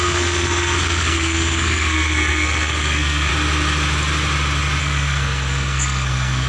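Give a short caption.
Heavy diesel trucks grinding slowly up a steep grade under load, their engines running with a steady low note.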